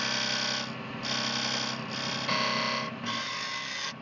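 Hand chisel cutting a taper into a spinning wooden spool on a wood lathe: a scraping hiss from the cut that breaks off briefly several times as the tool is eased in and out, over the steady hum of the lathe motor.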